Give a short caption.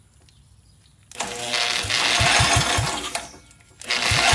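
Briggs & Stratton single-cylinder go-kart engine being spun over by a cordless drill on its flywheel nut in place of a pull cord.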